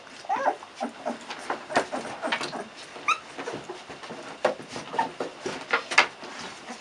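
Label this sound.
puppy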